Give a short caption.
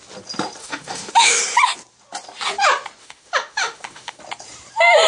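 A small pet making several short, wavering, whining calls.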